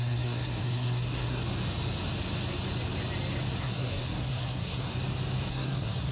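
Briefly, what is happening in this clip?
Airbus A319 airliner running during pushback: a steady jet whine and hiss over a low engine rumble.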